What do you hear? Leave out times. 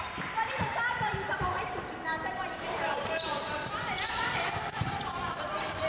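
A basketball dribbled and bouncing on a hardwood court, with players' voices calling and shouting throughout, all echoing in a large sports hall.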